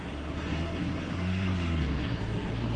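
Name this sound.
car fire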